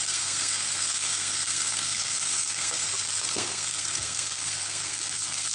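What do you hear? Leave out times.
Chopped onion and tomato frying in a clay pot, a steady sizzle.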